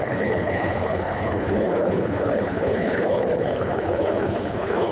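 Military aircraft on the runway, its engines running with a steady noise that rises and falls slightly.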